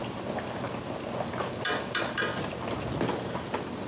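Wooden chopsticks knocking against the metal hot pot pan, three sharp clicks in quick succession a little under halfway through, then a few softer ticks.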